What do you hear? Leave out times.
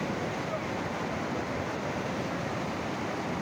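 Muddy floodwater rushing and churning through a narrow gap between buildings: a steady, loud rush of fast-moving water, a street flash flood running like a river.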